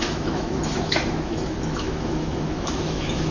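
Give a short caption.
Forks clicking and scraping on foam takeout trays and plates as two people eat, scattered small clicks over a steady low hum.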